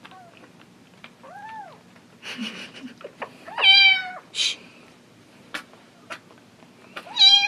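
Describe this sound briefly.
Just-weaned kittens mewing: about six short, high mews that rise and fall in pitch.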